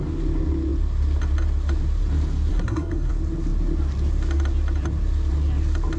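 Steady low rumble of a sportfishing boat's engines running.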